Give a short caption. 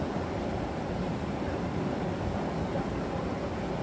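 Waterfall rushing, a steady, even roar of falling water.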